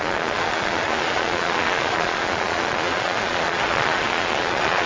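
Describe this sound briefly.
Steady rushing noise inside a Boeing 747 cruising at 33,000 feet: air rushing over the airframe together with the engines' hum, even and unbroken throughout.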